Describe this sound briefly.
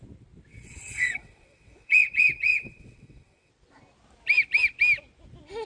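Small plastic toy whistle blown by a toddler in short, high toots.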